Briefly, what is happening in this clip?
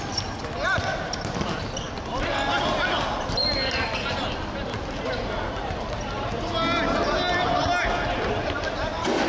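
Footballers shouting and calling to each other across an outdoor pitch, with scattered sharp thuds of the ball being kicked.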